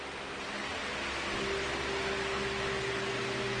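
A steady low hum with a hiss, slowly growing louder, with a steady higher tone joining about one and a half seconds in.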